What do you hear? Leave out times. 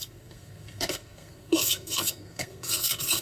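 Metal wire whisk stirring dry wheat flour in a glass bowl, its tines clicking and scraping against the bowl in quick, irregular strokes.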